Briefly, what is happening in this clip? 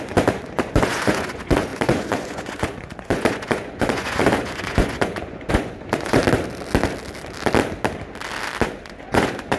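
Many fireworks going off at once.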